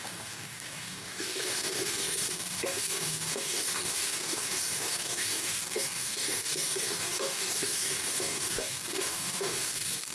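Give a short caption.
Dried sweet pepper paste sizzling as it fries in hot oil in a metal pot, with a metal spoon clicking and scraping against the pot as it is stirred.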